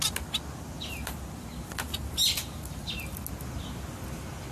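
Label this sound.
finch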